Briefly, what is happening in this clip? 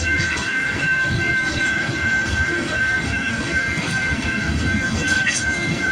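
Freight train's tank cars and covered hoppers rolling past at speed: a steady rumble and clatter of steel wheels on the rails. A steady high ringing tone sounds over it throughout.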